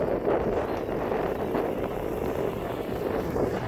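Steady wind noise on the microphone, with a tractor engine running close by underneath it.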